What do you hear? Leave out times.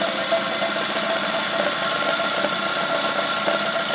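Sewing machine running steadily at speed, stitching machine embroidery as the fabric is moved by hand under the needle.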